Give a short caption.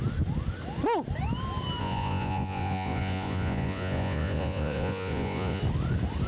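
Emergency sirens.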